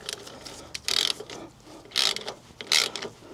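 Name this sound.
ratchet wrench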